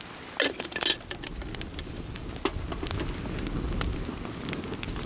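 Two sharp metal clinks from a stainless steel camping kettle about half a second apart, near the start. Then a wood fire crackling in small scattered ticks under a low wind rumble that grows.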